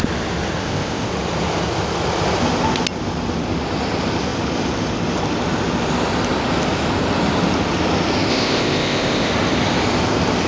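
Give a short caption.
A ferry under way: a steady rush of water churning along the hull, with wind buffeting the microphone and a low engine drone underneath.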